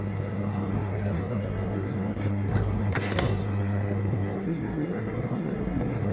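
A steady low background hum, with a few brief taps and rustles about two and a half and three and a half seconds in as sheets of paper are handled.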